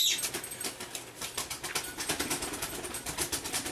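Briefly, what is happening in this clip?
Red Prismacolor Col-Erase pencil scratching on mixed-media sketchbook paper: a run of quick, busy writing strokes.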